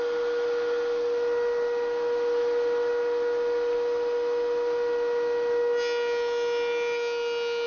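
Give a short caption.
DeWalt three-knife thickness planer running with a steady high whine.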